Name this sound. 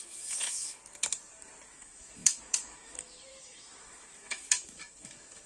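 fabric handling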